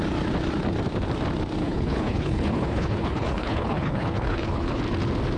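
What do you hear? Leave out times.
Racing kart engine running hard, heard from on board the kart; its pitch drops several times as the driver lifts off for corners and climbs again as he accelerates out.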